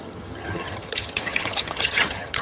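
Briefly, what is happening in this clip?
Blue glue-and-kinetic-sand slime being squeezed and kneaded in the hands, giving faint, irregular sticky crackles and small pops. The slime is still under-activated and needs more borax water.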